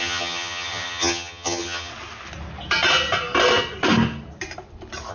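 A spatula stirring tomatoes, onions and cashews in a stainless steel kadhai over a light sizzle, knocking against the pan several times. About four seconds in a steel lid is set on the pan with a ringing clank, and the sound drops after.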